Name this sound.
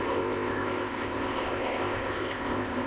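motorcycle engine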